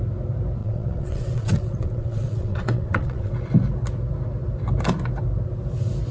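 A few light clicks and taps as a trading card in a rigid plastic holder is handled and stood on a wooden shelf, over a steady low room hum.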